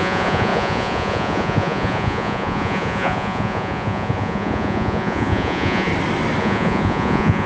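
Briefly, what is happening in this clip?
Steady road traffic noise: a continuous wash of vehicle engines and tyres.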